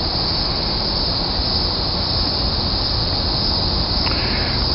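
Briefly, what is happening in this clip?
Steady high-pitched insect chorus.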